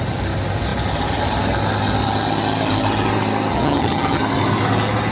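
Heavy tank truck driving along a road, its engine running steadily with road and traffic noise.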